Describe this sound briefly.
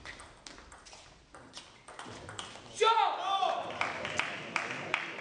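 Spectators in a sports hall clapping and cheering in three bursts between table tennis points, with one loud shout in the long middle burst. In the quieter gaps, the table tennis ball clicks sharply off bats and table.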